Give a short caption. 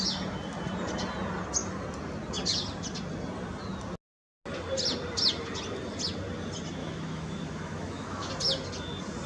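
Small birds chirping.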